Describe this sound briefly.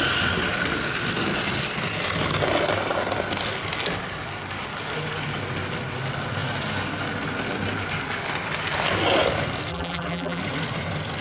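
Battery-powered toy buses and cars running along plastic track sets.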